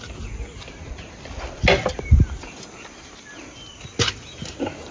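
A few scattered knocks and thumps over a quiet outdoor background, the loudest a sharp knock about two seconds in followed by a low thud.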